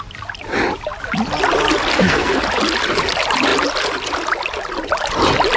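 River water sloshing and gurgling around a person wading waist-deep, a busy jumble of small splashes and trickles that swells about a second in.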